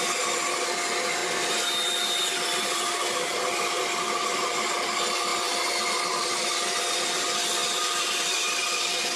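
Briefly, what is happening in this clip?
Rikon bandsaw with a 6-tooth skip blade cutting through a 2x4 block, a steady motor hum under a hissing cutting noise.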